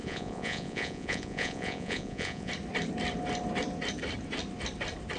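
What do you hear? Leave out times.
Spinning reel being cranked to retrieve a topwater lure.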